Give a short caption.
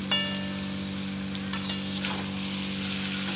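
Chicken and potatoes sizzling in a metal wok at the dry-frying (bhuna) stage, with the liquid nearly cooked off. A spatula stirs them, scraping and knocking against the pan.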